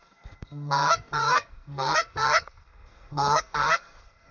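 Goose-like honking: three evenly spaced pairs of loud honks, the pairs a little over a second apart.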